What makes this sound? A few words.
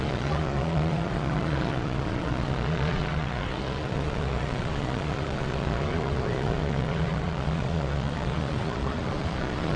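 biplane engine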